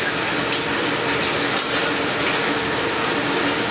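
Metal tongs and a slotted spatula clinking and scraping in the wire basket of a commercial deep fryer, over a steady hiss and hum.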